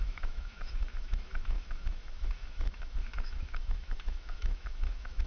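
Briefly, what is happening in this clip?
Wind buffeting the microphone of a camera carried by a running road-race runner, with the runner's footsteps thudding in a quick rhythm on asphalt.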